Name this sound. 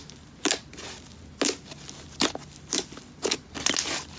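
slime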